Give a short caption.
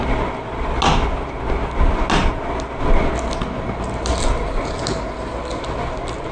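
Packing tape being picked at and peeled off a corrugated cardboard box, tearing away the cardboard's top paper layer.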